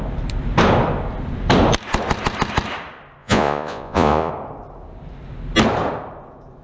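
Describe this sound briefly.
Gunshots echoing in an indoor range.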